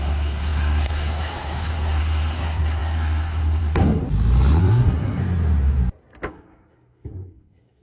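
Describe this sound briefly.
Car engine running with a steady low rumble.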